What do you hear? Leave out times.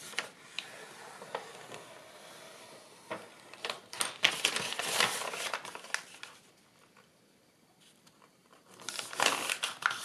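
Kraft paper being handled, folded and creased by hand.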